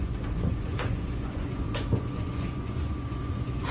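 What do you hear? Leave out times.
Interior of a Kawasaki & Nippon Sharyo C751B MRT train car: a steady low rumble and a constant high equipment hum.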